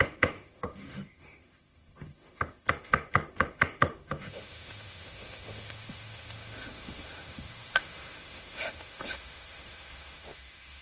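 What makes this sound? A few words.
chopping knife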